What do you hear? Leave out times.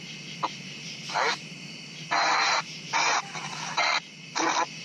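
Smartphone ghost box app playing through the phone's speaker as it sweeps the FM band.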